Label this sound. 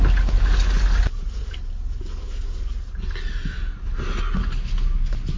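water splashing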